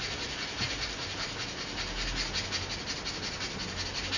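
Mr. Hobby Mr. Chipping rubber block rubbed back and forth over a painted model turret part: faint, quick scratching strokes as the abrasive block wears away the top coat of paint.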